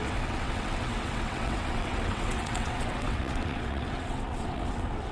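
Motor vehicle engine idling, a steady low rumble, with a few faint light clicks about halfway through.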